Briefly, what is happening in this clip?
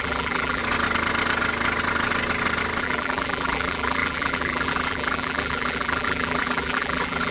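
Engine of a motorized outrigger fishing boat running steadily as the boat travels under way, its pitch and loudness unchanging.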